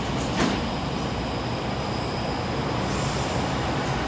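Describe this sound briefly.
SEPTA Market–Frankford Line M-4 train departing.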